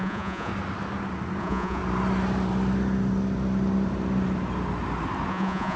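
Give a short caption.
BMW superbike engines with Akrapovič exhausts accelerating hard, the pitch climbing and dropping back at each upshift.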